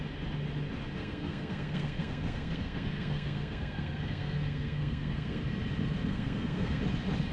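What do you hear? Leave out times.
Coal cars of a long freight train rolling steadily past, steel wheels clattering and rumbling on the rails.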